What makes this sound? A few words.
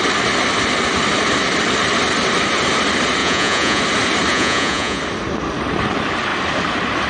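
creek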